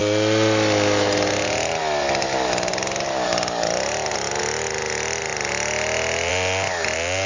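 Petrol two-stroke chainsaw cutting lengthwise through a timber baulk, its engine running near full throttle with the pitch sagging and recovering as the chain loads up in the wood, most sharply about six and a half seconds in.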